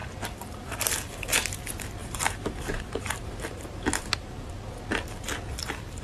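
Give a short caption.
Crispy breaded fried chicken being bitten, chewed and torn apart by hand: a run of sharp crackles and crunches as the fried coating breaks.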